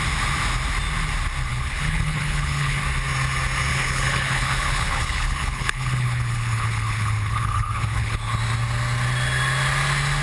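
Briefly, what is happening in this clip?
Ford Escort RS Cosworth's turbocharged four-cylinder engine running hard at speed on track. Its note climbs and drops slowly several times as the car accelerates and eases off, under a loud, steady rushing noise.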